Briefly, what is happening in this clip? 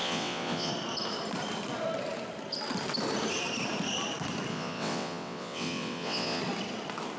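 Basketballs bouncing on a hardwood gym floor, echoing in a large hall, with short high sneaker squeaks and players' voices in the background.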